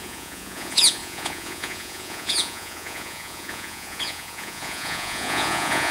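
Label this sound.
vehicle engine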